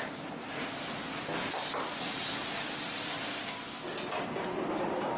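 Food sizzling in a wok over a gas burner, with the metal ladle knocking and scraping against the wok a few times.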